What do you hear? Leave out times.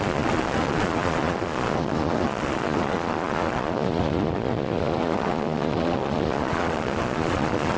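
Wind rushing over the microphone of a camcorder taped to a hang glider's control bar in flight: a steady loud roar of airflow that swells and eases a little.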